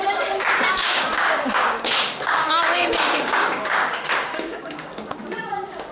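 Rhythmic hand clapping by a group, about three claps a second, with voices calling over it; it dies away about four and a half seconds in.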